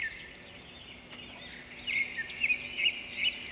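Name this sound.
bird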